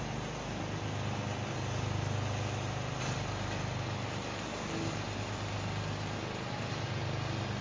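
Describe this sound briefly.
The small gasoline engines of a Craftsman 12.5 hp lawn tractor and a 13.5 hp Swisher 60-inch tow-behind mower running steadily under load while mowing long grass.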